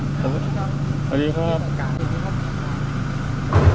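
A steady low machine hum runs under a man's short spoken greeting, and a single sharp thump sounds near the end.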